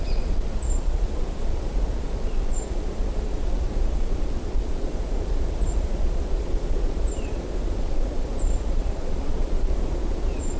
Soundscapes > Urban
VEHCnst Distant construction machine in the forest with winter birds Lösen, Sweden
Recorded 15:14 12/01/26 Out in the forest what I think is an excavator or other construction vehicle is heard moving heavy things around, probably a couple hundred meters away. It’s quite quiet otherwise, though birds such as goldcrests and later a great tit and nuthatch call. Zoom H5 recorder, track length cut otherwise unedited.
Stereo, Birds, Daytime, Construction, Quiet, Karlskrona, Distant, Forest, Pine, Machine, Nuthatch, Vehicle, Goldcrest